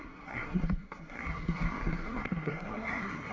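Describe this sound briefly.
Dirt bike engine heard from on the bike, revving up and down hard as the rider works the throttle around the track.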